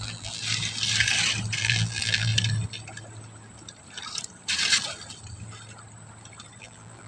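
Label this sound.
scraping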